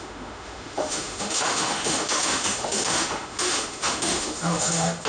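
Metal kitchen utensils clattering off camera: a quick, irregular run of sharp knocks and scrapes that starts about a second in.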